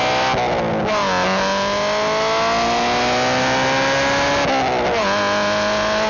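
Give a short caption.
A car engine accelerating hard through the gears.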